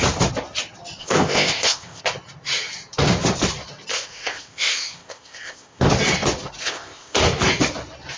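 Kicks and punches landing on an Everlast freestanding punching bag: about half a dozen heavy hits, one to two seconds apart, each dying away quickly.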